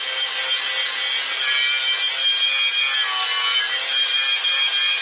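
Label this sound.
angle grinder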